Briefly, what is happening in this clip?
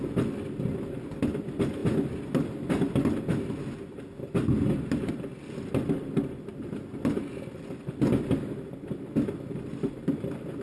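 Many fireworks going off at once: a continuous, dense crackle and rumble of overlapping bangs.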